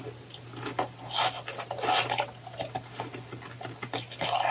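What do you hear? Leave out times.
Close-miked chewing of powdery ice.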